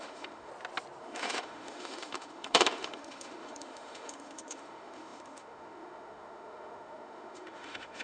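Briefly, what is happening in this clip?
Metal tie wire clinking and scraping as it is twisted by hand around a cord and stake, with plastic sheeting crinkling against the hands. The irregular clicks and rustles are dense.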